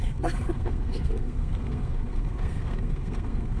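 Steady low rumble of a car's engine and tyres heard from inside the cabin, driving slowly over a rough, muddy, rain-wet dirt lane.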